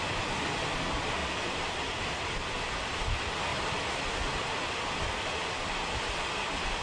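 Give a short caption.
Steady rushing noise of a Taiwan Railway SPK32717 ordinary-class passenger carriage running at about 70 km/h through a tunnel, with a few scattered low thumps from the wheels and running gear.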